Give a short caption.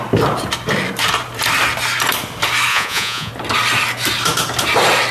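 Irregular knocks and metallic clattering as a hydraulic floor jack and a wooden post brace are set and adjusted under a wooden boat transom.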